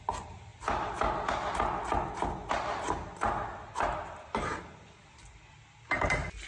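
Kitchen knife chopping on a wooden cutting board: a steady run of about a dozen sharp strokes, roughly three a second. A short clatter near the end comes as the chopped pieces are pushed off the blade into a stone mortar.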